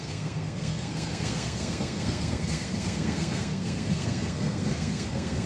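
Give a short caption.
A 71-605A (KTM-5) tram heard from inside the passenger car while running: a steady low rumble of wheels on rails and running gear.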